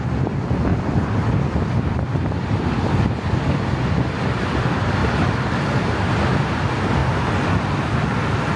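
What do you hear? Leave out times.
Steady road noise of a car driving in traffic, a continuous low rumble of tyres and engine with some wind noise.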